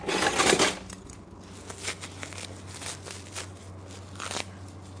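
Plastic wrapping around a block of Parmigiano crinkling and rustling as it is handled and opened. The loudest burst comes near the start, followed by a few light clicks and short rustles over a steady low hum.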